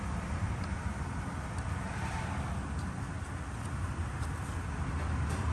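Steady low rumble, with a few faint clicks of a rubber vacuum hose being pried off a plastic fitting on the intake.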